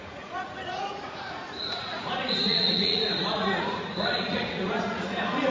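Voices calling out in a large, echoing gymnasium during a wrestling bout, with a steady high-pitched tone that starts about one and a half seconds in and lasts about two seconds.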